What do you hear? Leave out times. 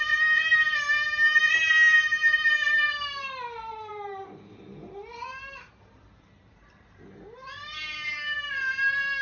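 A cat yowling.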